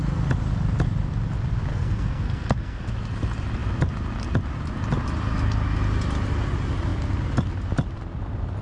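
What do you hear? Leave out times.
Cleaver chopping grilled pork on a wooden chopping block.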